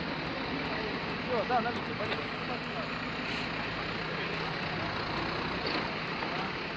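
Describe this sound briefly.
Heavy diesel vehicles running steadily with a low engine hum, with people talking in the background.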